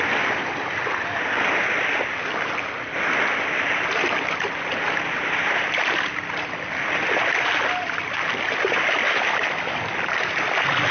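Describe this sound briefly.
Water lapping and splashing against a shoreline.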